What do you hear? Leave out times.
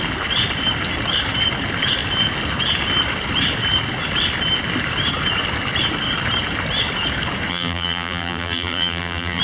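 Rural morning ambience.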